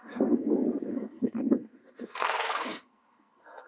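Young Connemara horse neighing in a broken series of calls over the first two seconds. A loud, rushing, hiss-like noise follows for just under a second.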